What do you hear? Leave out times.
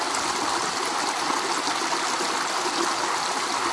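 Shallow rocky creek flowing steadily, water trickling and rushing over stones.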